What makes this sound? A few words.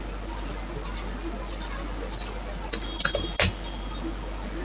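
computer mouse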